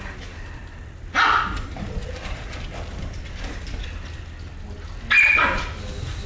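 Scottish terrier barking twice, two short, loud, sharp barks about four seconds apart.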